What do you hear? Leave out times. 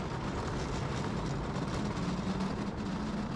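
Wooden roller coaster train running at speed over its wooden track, a loud, steady rumble and rattle of the wheels and cars, heard from the front row of the train.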